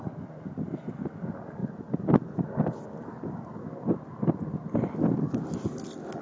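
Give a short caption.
Wind buffeting a phone's microphone in uneven gusts.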